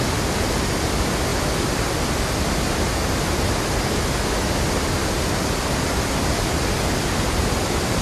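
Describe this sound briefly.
Steady rushing noise of the Kaveri river in flood, churning through white-water rapids over rocks.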